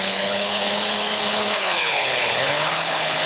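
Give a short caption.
Two-stroke chainsaw limbing a downed tree.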